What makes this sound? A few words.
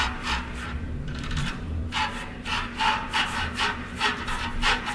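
clicks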